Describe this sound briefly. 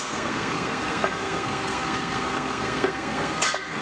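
Loaded barbell and its plates clanking irregularly during a set of back squats, a dozen or so sharp metallic clicks over the steady noise of a gym fan.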